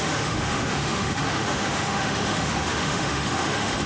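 Motorboat engine running steadily under way, with a continuous rush of water from the churning wake.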